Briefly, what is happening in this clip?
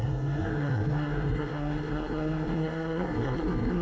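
Racing kart's two-stroke engine at high revs, heard from on board.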